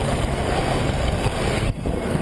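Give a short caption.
Rental go-kart engine running hard under the driver.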